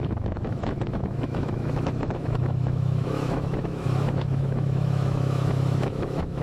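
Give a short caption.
Motorcycle under way on the road, its engine running under a heavy rush and buffeting of wind on the microphone.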